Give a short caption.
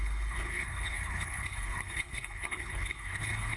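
Turbocharged engine of a 2017 Polaris RZR Turbo side-by-side running hard under way, its note rising and falling with the throttle.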